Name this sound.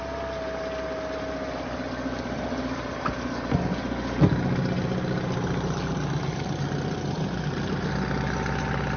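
outboard engine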